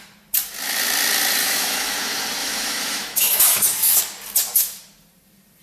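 Brother 980 industrial buttonhole sewing machine running through a cycle: a couple of clicks, then steady fast stitching for about two and a half seconds, then a quick series of sharp mechanical clacks as the cycle ends.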